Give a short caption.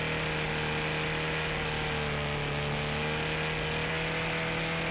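A model airplane's motor runs at a steady pitch with wind rushing past.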